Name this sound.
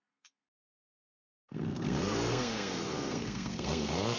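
engine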